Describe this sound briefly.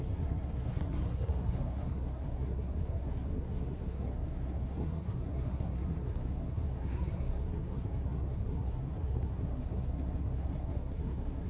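Diesel engine of a Mack Granite stone slinger truck running steadily.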